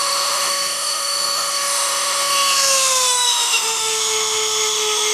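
A small handheld rotary tool with a diamond grinding bit whines steadily as it grinds a chainsaw chain cutter tooth, with a rasping hiss. About two and a half seconds in, the whine drops in pitch and stays lower.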